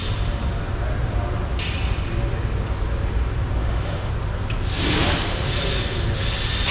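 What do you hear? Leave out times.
A steady low hum with several bursts of hissing noise.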